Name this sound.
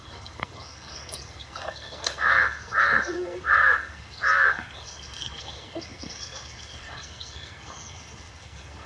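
crow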